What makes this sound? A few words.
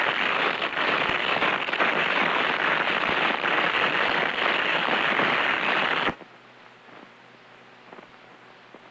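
welding arc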